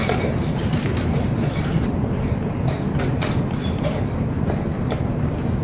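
Irregular sharp clicks every second or so, the first the loudest, over a low steady hum of a hall.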